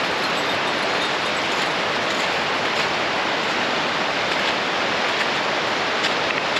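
A brook swollen with snowmelt and rain, rushing with a steady, unbroken roar of fast water.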